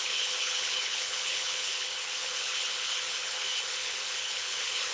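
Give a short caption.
Corded electric drill driving a motorcycle lift stand to lower the bike: a few light knocks.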